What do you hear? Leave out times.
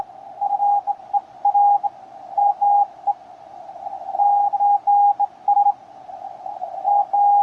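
Morse code (CW) received on the 40-metre amateur band through a web software-defined radio in narrow CW mode: a single steady beeping tone keyed on and off in dots and dashes, over faint filtered hiss.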